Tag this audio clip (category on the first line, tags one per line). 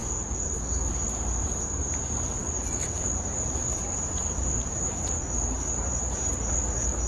Soundscapes > Nature
ambience
cicada
cricket
field-recording
nature
night
spring
summer